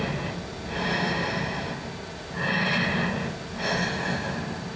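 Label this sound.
breathing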